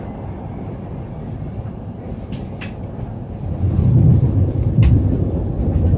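Inside an InterCity train: a steady low rumble of wheels on track as it runs along. The rumble grows louder and heavier about four seconds in, with a few sharp clicks along the way.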